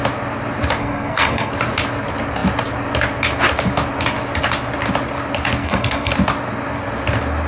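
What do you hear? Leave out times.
Typing on a Logitech G213 Prodigy gaming keyboard, whose membrane keys have a mechanical feel but are not mechanical switches: irregular keystroke clicks, a few louder than the rest.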